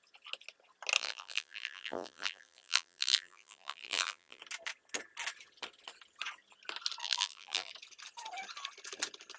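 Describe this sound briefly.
Irregular small clicks, knocks and rattles of a hand tool and hard plastic as a Yamaha NMAX scooter's plastic CVT cover is pressed back into place and its bolts are worked in.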